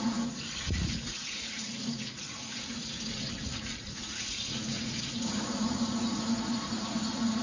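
Water running from a faucet into a stainless steel sink and down the garbage disposal drain, with a single sharp knock about half a second in.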